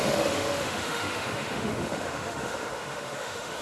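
A motor vehicle's engine running nearby, loudest at first and fading away, like traffic passing by.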